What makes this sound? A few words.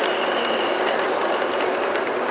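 model train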